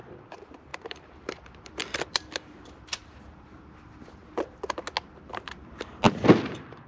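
Scattered sharp clicks and crackles of dry brush and twigs close to the microphone, as the hunter shifts in the brush blind, with a louder knock and rustle about six seconds in.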